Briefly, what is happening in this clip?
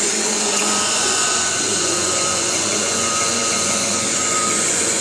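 Steady machine hum with several held tones under a hiss.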